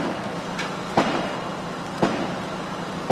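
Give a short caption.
Excavator demolishing a brick building: bricks, timber and rubble crashing and clattering down in irregular knocks and crashes over the low, steady running of the machine's engine.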